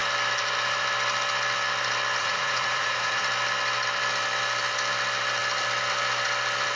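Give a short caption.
X2 mini-mill spindle running steadily at about 1000 RPM in gear, its motor and gear drive giving a constant whine made of several steady tones.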